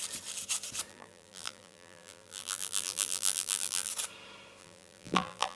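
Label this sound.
toothbrush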